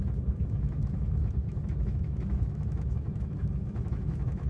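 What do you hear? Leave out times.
Cabin noise of an Embraer 190 jet airliner landing and rolling out on the runway: a steady, loud low rumble of its twin GE CF34 engines and airflow.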